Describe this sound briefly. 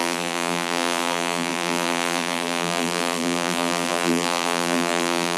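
Heavy rain pouring down in a storm, a steady dense hiss of rain on roofs, awnings and street.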